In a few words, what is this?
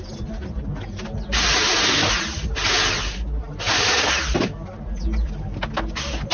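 air tool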